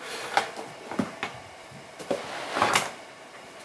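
Small cardboard box being handled and opened by hand: soft rubbing and scraping of the card flaps, with a few light clicks and a louder scrape about three seconds in.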